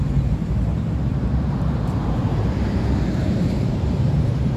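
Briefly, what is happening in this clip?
Steady motorway traffic noise, a continuous rumble of passing cars and buses.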